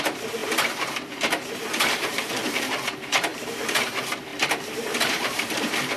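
Office copier's automatic document feeder pulling a stack of pages through for a two-sided scan: a steady motor whir with sharp clacks every half second or so as the sheets are drawn in and fed.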